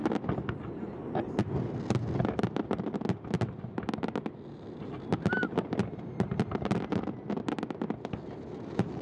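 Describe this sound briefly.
Aerial fireworks display going off without pause: a dense run of overlapping bangs and crackles.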